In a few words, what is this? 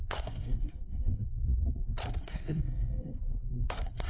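rifle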